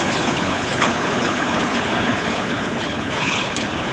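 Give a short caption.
Tram running along street rails: steady rolling rumble with a few sharp clicks from the wheels.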